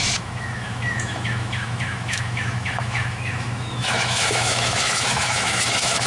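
A small bird chirping a run of short, downward-slurred notes, about three a second, faint against a steady low hum. About three and a half seconds in, a broad hiss starts abruptly and covers the rest.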